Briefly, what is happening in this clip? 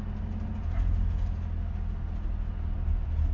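1949 Chevrolet 3600 pickup's 292 inline-six engine running under way, heard from inside the cab.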